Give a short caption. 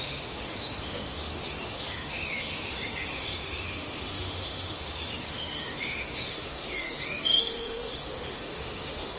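Several small songbirds singing and calling at once: a dense, faint run of short high chirps and trills, with a few louder calls now and then.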